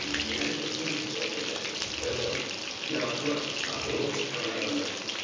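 Marinated fish pieces shallow-frying in hot oil in a pan: a steady sizzle with fine crackling and popping.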